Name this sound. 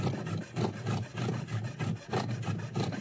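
hand saw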